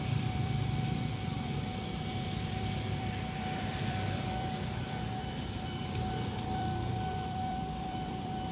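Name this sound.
crossing alarm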